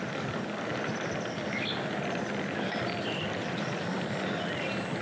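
Steady low noise of a bicycle rolling along a smooth road, with a few faint clicks.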